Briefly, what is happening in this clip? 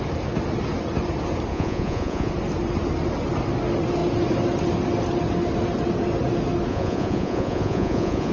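Automatic wooden-cutlery and napkin packaging machine running: a steady mechanical whir and hum of its conveyors and wrapping mechanism.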